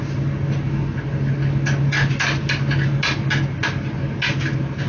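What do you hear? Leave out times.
Hot cooking oil in a wok crackling and popping in irregular sharp pops over a steady low hum.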